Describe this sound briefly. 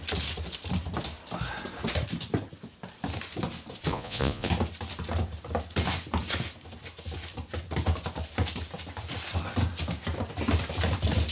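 A litter of six-week-old puppies playing rough and tugging at a toy. Puppy whines and yaps come over a busy, irregular run of clicks and scuffles.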